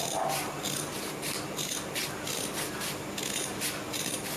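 Fabric scissors snipping through stiff doubled buckram, a steady run of short, faint cuts at about three a second.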